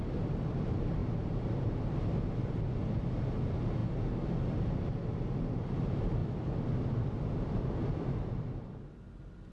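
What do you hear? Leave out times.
Inside the cabin of a VW Golf 7 with the 2.0 TDI four-cylinder turbodiesel.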